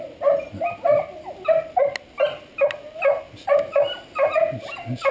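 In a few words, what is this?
dog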